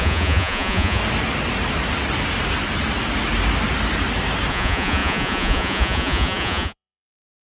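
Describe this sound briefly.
Steady rain falling, a continuous even hiss with a low rumble underneath.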